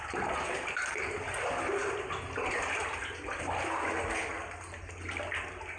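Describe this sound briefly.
Water sloshing and splashing around a person's legs as he wades through water above the knees in waders, surging with each stride.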